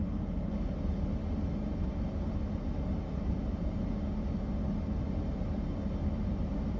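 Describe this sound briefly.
Pickup truck engine idling steadily, heard from inside the cab.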